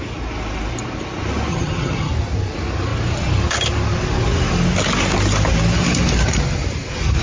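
Metal die-cast toy cars clicking and clinking against each other in a plastic tub as a hand rummages through them: one sharp click about three and a half seconds in, then a run of clinks, over a steady low rumble.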